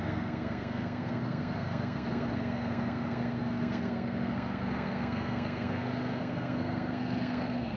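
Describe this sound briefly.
Scania V8 truck engine running.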